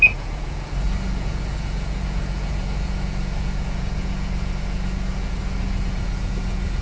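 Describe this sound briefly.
Steady low hum inside a Toyota Crown's cabin from the idling engine and running climate-control blower.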